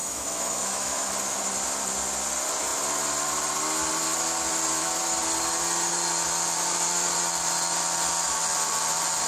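ASP 56 glow-fuel model aircraft engine running at high speed on a test bench and turning its propeller, with a steady buzzing tone whose pitch shifts a little about two and a half seconds in. This is its first run after being built, with the fuel mixture being opened a little.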